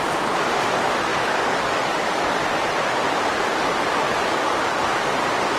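Shallow river running over rocks and small rapids: a steady rushing of water.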